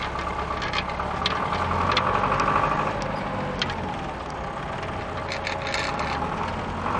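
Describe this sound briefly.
Tractor engine running as it drives along a road, heard from the driver's seat.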